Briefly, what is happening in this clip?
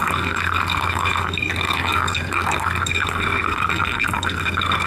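Hot water poured in a thin stream from a gooseneck kettle onto coffee grounds in a pour-over dripper, a steady trickling splash.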